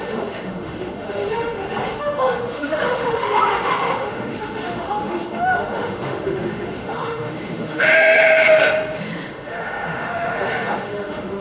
Szreniawa, National Museum of Farming, barn - visitors among farm animals
visitors walk and talk around the barn looking at pigs, goats, chicken, rabbits and other small farm animals.
Szreniawa, Poland